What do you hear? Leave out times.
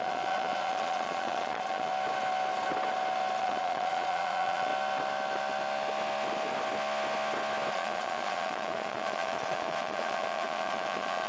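Vespa PX scooter's single-cylinder two-stroke engine running at a steady cruising speed under way, a steady drone whose pitch shifts only slightly, over a constant hiss of wind and road noise.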